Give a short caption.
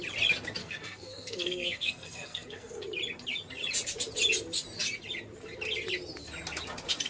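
A group of lovebirds chirping with many short, high squeaks throughout.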